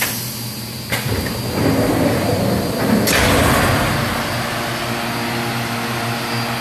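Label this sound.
thermoforming machine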